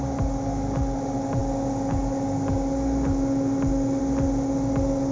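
Machinery in an air compressor enclosure running: a loud, steady electric hum with a constant low tone, a low rumble and faint irregular ticks a few times a second.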